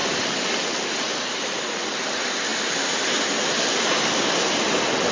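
Sea surf breaking and washing over shoreline rocks, a steady rushing noise that eases a little about a second in and builds again near the end.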